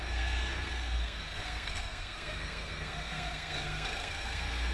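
Go-kart engine running at racing speed, its pitch rising and falling through the corners, heard from an onboard camera with a heavy low rumble.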